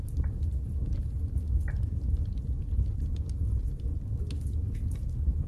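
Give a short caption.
Wood fire burning in a fireplace: a steady low rumble of flames with frequent small crackles and pops from the burning split logs.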